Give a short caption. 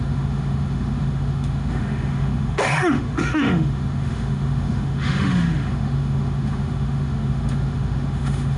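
A woman coughing hard from dry cornstarch in her throat.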